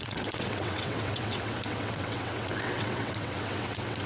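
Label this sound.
padlock pins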